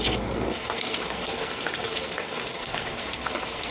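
Sliced zucchini, bell peppers and onions sizzling in olive oil in a wok, with scattered crackles and pops. A low hum under it cuts off about half a second in.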